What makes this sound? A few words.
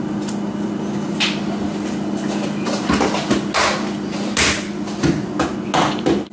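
tapping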